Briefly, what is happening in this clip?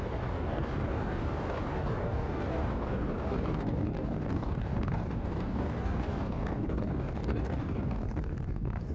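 Freefall wind rushing over a helmet-mounted camera's microphone.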